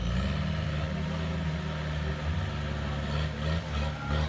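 Trial 4x4 buggy's engine running hard under load as it climbs a steep dirt slope, the revs surging and dropping repeatedly in the second half.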